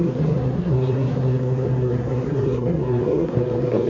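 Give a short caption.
Steady engine drone.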